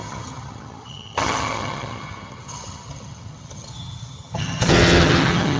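Bodies thrown onto judo mats and landing in breakfalls: two heavy thuds, each ringing on in the hall. The first comes about a second in, and the second, the loudest, near the end.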